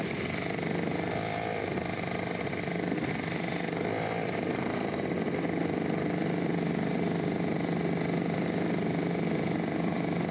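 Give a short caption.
Rok GP Senior two-stroke kart engines running at low, uneven revs.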